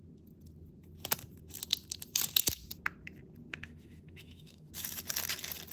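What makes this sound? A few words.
plastic wrapper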